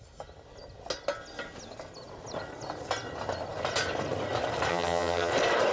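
Home-made steel railway wheelset with tapered treads rolling along home-made steel narrow-gauge rails on straight track: a rolling rumble that grows steadily louder, with scattered sharp clinks and ticks over it.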